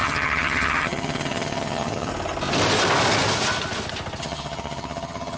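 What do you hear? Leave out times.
A fast, steady mechanical rattle like a small engine running.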